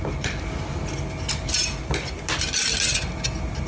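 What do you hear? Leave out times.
Thin aluminum flashing strip being bent and handled by hand against a paper template.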